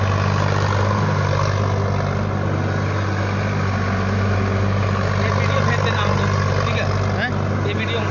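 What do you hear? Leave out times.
Sonalika 745 III Sikander tractor's three-cylinder diesel engine running steadily under load while driving an SL 200 rotavator that tills dry soil.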